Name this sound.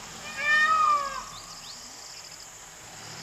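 animal call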